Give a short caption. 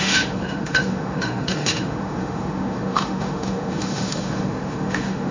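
Banana bread being bitten and chewed close to the microphone.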